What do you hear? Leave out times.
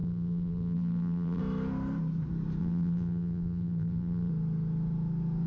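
V8 engine of a Porsche 968 race car heard from inside the cockpit on track.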